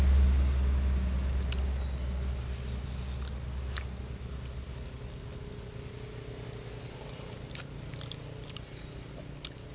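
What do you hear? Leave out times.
Insects droning steadily at one high pitch.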